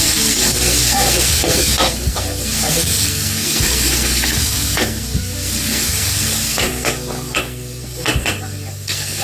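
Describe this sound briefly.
Minced pork, sliced Chinese sausage and garlic sizzling in hot oil in an aluminium wok, stirred continuously with a spatula that scrapes and clacks against the pan.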